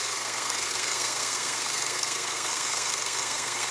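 Film projector running: a steady mechanical whir with hiss and a constant low hum, starting suddenly and holding an even level.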